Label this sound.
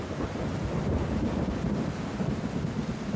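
thunderstorm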